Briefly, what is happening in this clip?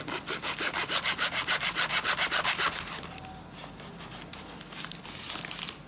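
A bare hacksaw blade sawing back and forth through the hard plastic of a clothing security tag, in several bouts of quick strokes with short pauses between.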